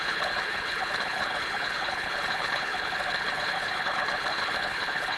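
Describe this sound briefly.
Steady hum of the ice rink's machinery, several unchanging high whining tones over a faint low rumble, with no skating, puck or crowd sounds standing out.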